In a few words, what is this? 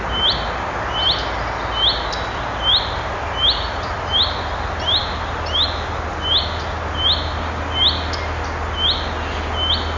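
bird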